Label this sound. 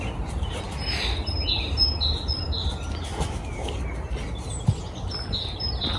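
bird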